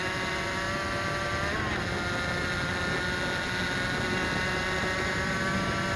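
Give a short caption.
Suzuki RGV250's two-stroke V-twin engine at racing revs, heard from onboard the bike.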